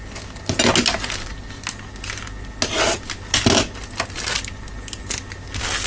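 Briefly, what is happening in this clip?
Plastic packets of new binding posts crinkling as they are handled and opened, with a few sharp clicks and knocks of small metal parts.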